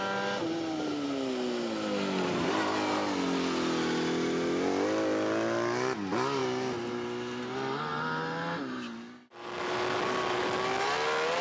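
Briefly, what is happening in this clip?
Yamaha Rhino side-by-side fitted with a Yamaha R1 superbike's inline-four engine, revving hard, its pitch repeatedly climbing and falling as it is driven.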